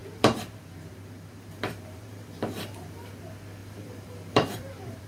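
A kitchen knife chopping canned button mushrooms on a plastic cutting board: six sharp knocks of the blade hitting the board, irregularly spaced, over a steady low hum.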